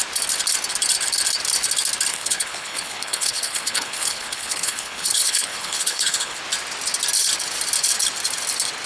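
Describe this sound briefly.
A string of plastic Christmas mini-light bulbs and their wires clicking and rattling against each other and against the bars of a metal birdcage as the string is threaded through: dense, irregular small clicks and jingles.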